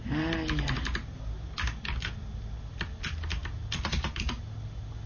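Computer keyboard keys being typed in short irregular bursts of clicks as a terminal command is edited and entered.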